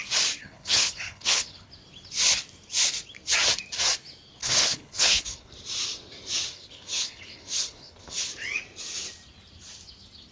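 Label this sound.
broom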